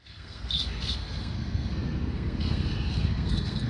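Outdoor ambience: a steady low rumble with a few short bird chirps, two of them about a second in.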